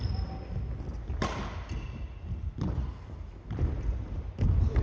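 Badminton rally on a wooden sports-hall floor: a few sharp cracks of rackets striking the shuttlecock, spaced a second or more apart, with thudding footsteps, lunges and brief shoe squeaks. The sounds stop near the end as the rally ends.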